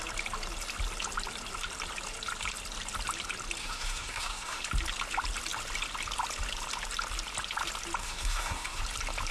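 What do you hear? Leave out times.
Spring water of the young Ruhr at its source, babbling and trickling over stone steps in a small, steady flow.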